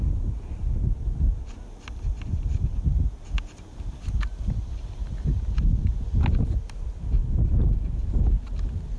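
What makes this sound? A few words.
wind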